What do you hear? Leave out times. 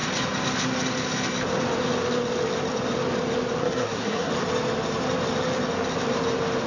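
Heavy diesel farm machinery running steadily: a John Deere self-propelled forage harvester's engine and chopper drone at full work, with a steady hum.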